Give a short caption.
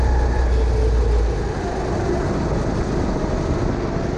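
Racing kart engine running at race pace, its pitch rising and falling with the throttle through the corners, over a dense steady rush of noise and a heavier low rumble at times.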